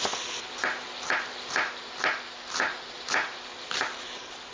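Kitchen knife slicing green cabbage thin on a wooden cutting board: seven short cuts, about two a second, starting nearly a second in.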